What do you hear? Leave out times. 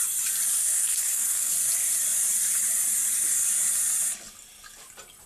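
Bathroom sink faucet running steadily into the basin while a face is rinsed under it.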